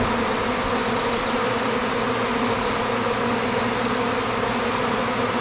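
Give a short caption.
Honey bees buzzing in a steady, even hum with no break.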